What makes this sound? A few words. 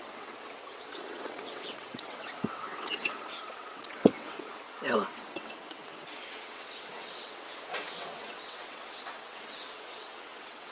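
stirring spoon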